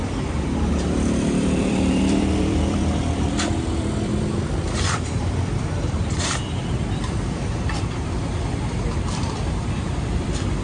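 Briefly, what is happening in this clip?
Hydraulic excavator's diesel engine working under load while it digs and swings a bucket of dirt over a dump truck, its note rising and falling as the arm moves. Scattered sharp knocks through it.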